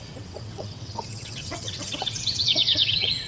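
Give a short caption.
Hens clucking softly.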